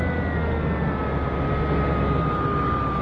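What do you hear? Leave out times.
Supercharged, lifted Mazda Miata driving up.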